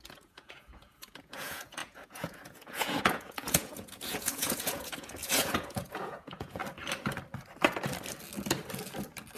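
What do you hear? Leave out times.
Cardboard toy box and its plastic wrapping being handled.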